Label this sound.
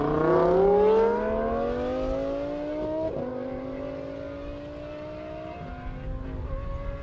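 sports car engine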